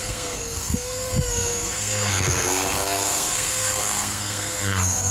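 Electric brushless RC helicopter in flight: a steady rotor buzz with a high motor whine, both wavering slightly in pitch as it manoeuvres.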